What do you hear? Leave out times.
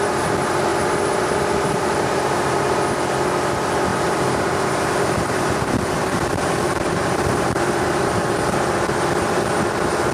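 Long-tail boat's engine running steadily at cruising speed: a loud, even drone with a faint high whine that drifts slowly lower.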